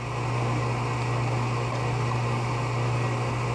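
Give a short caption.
Electric pool pump motor running with a steady low electrical hum. A few light clicks and knocks come from the motor's plastic back cover being fitted with a screwdriver.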